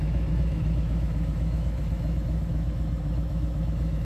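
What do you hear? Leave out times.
2022 Harley-Davidson Street Glide Special's Milwaukee-Eight V-twin idling steadily through its aftermarket pipes, a loud, even low rumble.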